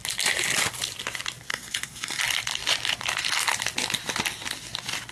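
Foil wrapper of a Topps football card pack being torn open and crinkled by hand, a dense run of crackles that stops near the end.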